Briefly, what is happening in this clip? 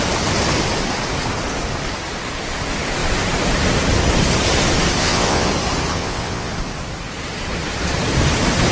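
Sea surf.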